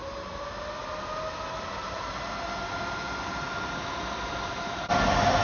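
Three powerful cooling fans on the hot-side aluminium heat-sink block of a home-built Peltier cooler, spinning up: a whirring hum whose whine rises in pitch over about four seconds and then holds steady. The hum gets suddenly louder about four and a half seconds in.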